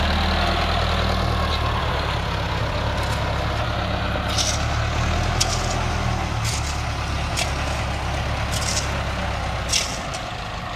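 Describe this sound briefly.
An engine running steadily.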